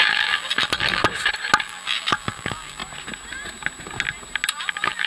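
Camera handling noise: a run of sharp knocks, clicks and rubbing on the microphone as the camera is moved about, over a rush of wind and water that thins out after about a second.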